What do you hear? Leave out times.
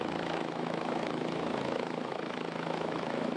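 Helicopter hovering overhead with a load on its sling line: a steady, continuous rotor and engine noise with a low, even hum.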